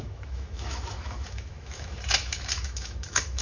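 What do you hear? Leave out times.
Pokémon trading cards being flipped through by hand, card stock sliding and flicking against card in short irregular rustling bursts.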